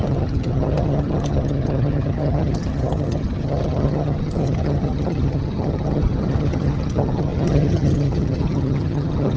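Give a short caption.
Wind buffeting an action camera's microphone on a moving mountain bike, over the rumble of tyres on a dirt track, with scattered small clicks and rattles from the bike over bumps.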